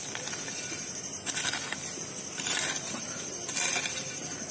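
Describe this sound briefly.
Crickets chirping steadily in a fast, even pulse.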